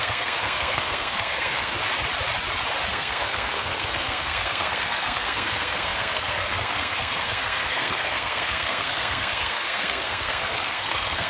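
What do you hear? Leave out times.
Steady, even rushing of water, as from a forest stream, with no change throughout; the cock-of-the-rock gives no calls.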